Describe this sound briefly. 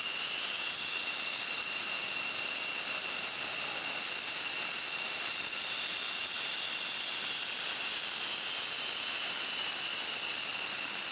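F-16 Fighting Falcon's jet engine running steadily and loud, with a piercing high-pitched whine over its rush.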